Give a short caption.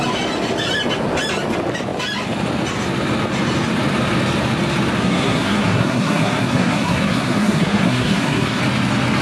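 Claas Jaguar 970 forage harvester's MAN V8 running steadily under full load while chopping maize, alongside a tractor's engine.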